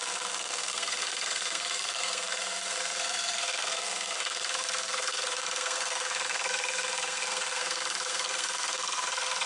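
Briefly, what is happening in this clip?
Belt grinder grinding a leaf-spring steel draw knife blade: a loud, steady hiss of steel against the abrasive belt.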